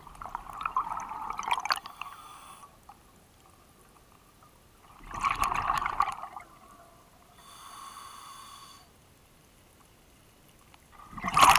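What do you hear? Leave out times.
Scuba diver breathing underwater through a regulator.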